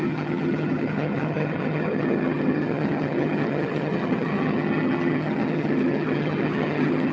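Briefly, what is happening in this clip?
Steam locomotive 46233 Duchess of Sutherland, a four-cylinder LMS Princess Coronation pacific, passes close by with rapid, even exhaust beats as it works hard to get up to speed on a climb.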